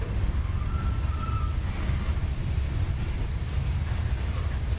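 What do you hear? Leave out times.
A freight train's covered hopper cars and tank cars rolling past: a steady low rumble of steel wheels on the rails.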